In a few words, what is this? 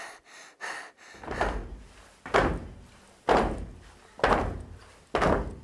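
thumping beat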